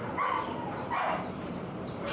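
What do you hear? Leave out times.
Shelter dogs yipping and whining in short separate calls.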